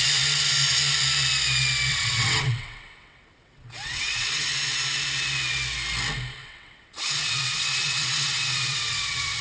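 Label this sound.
air ratchet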